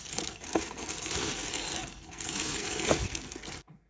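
Thin plastic carrier bag crinkling and rustling as it is handled and pulled off a pizza box; the sound stops abruptly near the end.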